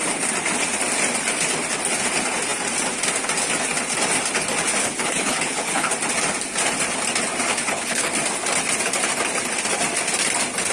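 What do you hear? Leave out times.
Heavy rain pouring down steadily, an even, dense hiss of falling drops.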